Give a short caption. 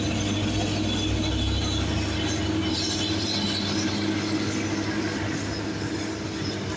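Diesel engine of a heavily loaded Hino truck pulling past on a hill, a steady low drone with road and engine noise that slowly fades as it moves away.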